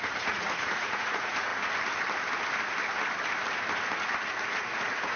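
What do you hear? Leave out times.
Audience applauding, the clapping breaking out all at once and holding steady.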